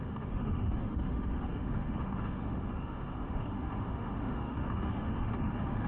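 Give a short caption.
A steady low engine-like hum picked up by a camera underwater.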